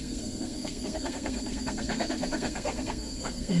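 Handheld torch flame running with a steady hiss and a faint high whine, with fine fast crackling ticks in the middle, as it is played over wet acrylic pour paint.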